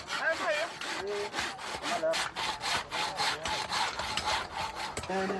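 A small hand adze chipping and scraping a wooden carving block in quick repeated strokes, about three or four a second.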